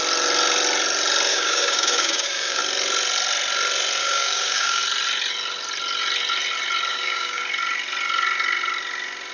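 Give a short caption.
Bowl gouge cutting the inside of a spinning sycamore bowl blank on a wood lathe, a dense scraping hiss of wood shavings coming off.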